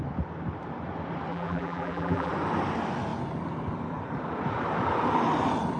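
Cars passing close on the road, their engine and tyre noise swelling twice, louder the second time, then fading.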